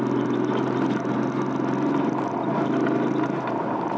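Motorcycle engine running at a steady speed on the move, a steady drone, heard through a phone camera mounted on the rider's helmet.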